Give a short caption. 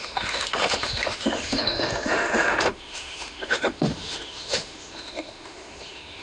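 Handling noise from a cordless lawn mower being assembled by hand: rustling of a plastic parts bag and scattered clicks and knocks of plastic handle parts being fitted.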